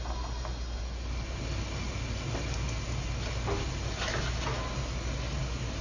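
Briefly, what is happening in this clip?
Kitchen background noise.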